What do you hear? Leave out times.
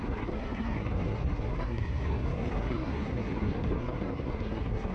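A vehicle driving over a rough, slippery track. For the first part it jolts and rattles with many knocks.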